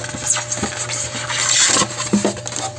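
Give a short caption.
Plastic wrapping crinkling and a styrofoam packing insert rubbing as a new juicer is pulled out of its packaging, in irregular handling rustles.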